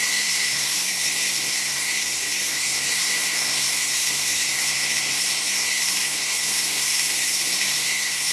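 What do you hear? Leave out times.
Industrial bandsaw mill running as its log carriage feeds an East Indian rosewood log through the blade: a steady, high-pitched sawing noise.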